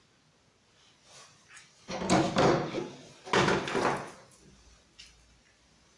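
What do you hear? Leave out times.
Chainsaw parts being handled on a wooden workbench: irregular knocks, clicks and rattles of plastic and metal.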